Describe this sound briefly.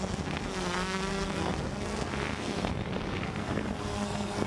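DJI Phantom 2 quadcopter's motors and propellers heard from the camera mounted on it: a loud, steady multi-tone hum whose pitch wavers now and then as the motor speeds adjust, with wind noise on the microphone.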